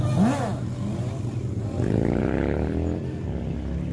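Sportbike engine revving hard while the rider pulls a wheelie. The pitch climbs twice: a short rev about half a second in, then a longer rise between two and three seconds.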